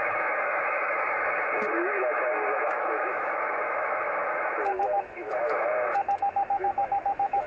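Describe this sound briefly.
Amateur radio receiver hiss with a faint, distant voice in the noise.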